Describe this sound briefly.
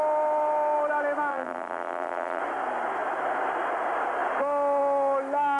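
A Spanish-language TV commentator's long, drawn-out 'gooool' cry for a goal.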